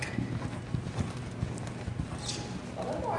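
A horse's hooves thudding dully on soft arena sand as it canters, in an uneven repeating beat. A voice speaks briefly near the end.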